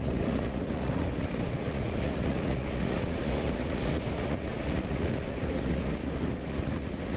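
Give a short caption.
Kawasaki KLR single-cylinder dual-sport motorcycle riding at road speed in the rain, its engine running steadily under wind noise on the microphone.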